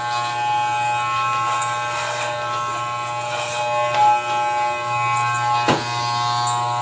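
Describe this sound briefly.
Corded electric hair clippers buzzing steadily as they shave hair close to the scalp, with brief rasping flares now and then.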